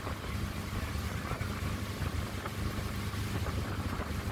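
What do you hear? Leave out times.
Motorboat running at speed while towing a tube, a steady low engine drone under the rushing water of its wake, with wind buffeting the microphone in gusts.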